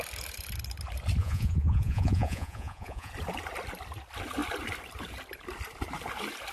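Water splashing and sloshing, irregular and loudest about one and a half to two and a half seconds in, as a German wirehaired pointer wades in a shallow river and a hooked carp thrashes at the surface in front of it.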